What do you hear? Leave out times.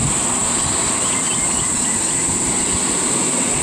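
Steady high-pitched drone of insects, over a low rumble.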